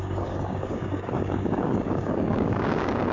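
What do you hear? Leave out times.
Wind rushing over the microphone of a moving vehicle, with a low, steady engine hum underneath.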